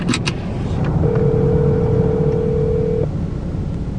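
Phone call going out on speakerphone: a few quick clicks, then the ringback tone sounds for about two seconds and stops, starting again near the end, over a low steady rumble inside the car.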